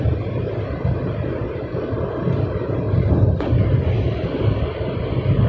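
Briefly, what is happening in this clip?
Steady road and wind roar inside a Ford Figo Aspire's cabin at high expressway speed, mostly a low rumble from the tyres and engine.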